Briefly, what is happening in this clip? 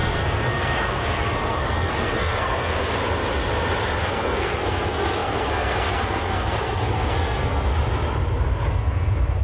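Jet airliner on its takeoff run.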